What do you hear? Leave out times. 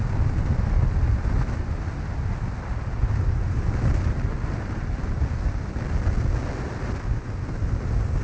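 Cabin noise of a Cessna 152 light aircraft: its four-cylinder Lycoming engine and propeller running steadily as a heavy low drone, with wind noise on the microphone.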